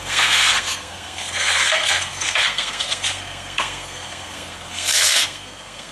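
Handling noise on a hand-held phone's microphone: several short rubbing and scraping bursts with a few sharp clicks, over a low steady hum.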